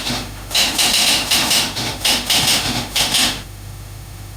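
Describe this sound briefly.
Paper rustling and being handled.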